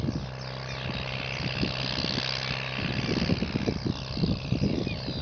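Leyland 462 tractor's four-cylinder diesel engine running steadily under ploughing load, a constant low drone, with irregular low rumbles over it that are stronger in the second half.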